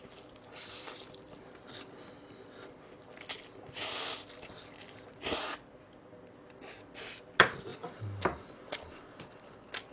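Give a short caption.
Paldo Bibimmyeon cold spicy noodles being slurped in several short hissing pulls.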